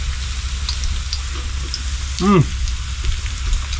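Pieces of flour-coated snapper frying in hot oil in a pan: a steady sizzle with small crackles. Twice, a short voiced sound falling in pitch, like a person's appreciative "mmm" while tasting.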